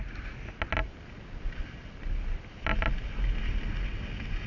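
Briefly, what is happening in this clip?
Skis scraping over hard-packed snow.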